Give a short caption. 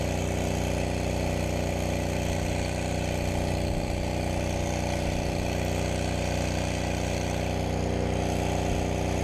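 A brush fire truck's engine running at a steady, unchanging speed, a constant drone with no revving.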